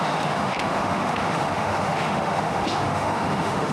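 A child's footsteps crossing playground mulch and stepping onto a wooden deck: a few soft, irregular steps, the firmest about two and a half seconds in, over steady outdoor background noise.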